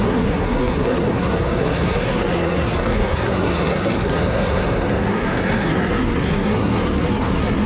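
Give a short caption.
Racing kart's engine running under load, heard onboard, its pitch rising and falling slowly with throttle and speed through the corners, over a steady rush of wind and tyre noise.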